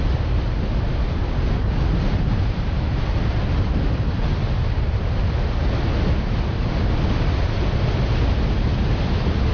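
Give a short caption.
Steady wind noise rushing over the onboard camera's microphone, over the low rumble of the car driving on the road.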